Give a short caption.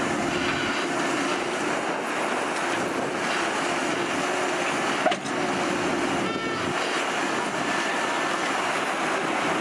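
Caterpillar 320C excavator running hard under load as its bucket pushes a tipped, loaded dump truck back upright: steady diesel engine and hydraulic noise.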